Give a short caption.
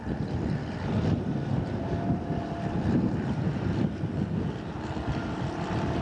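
Diesel engine of heavy demolition machinery running steadily, with wind rumbling on the microphone.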